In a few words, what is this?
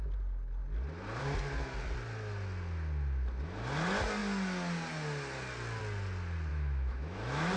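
car exhaust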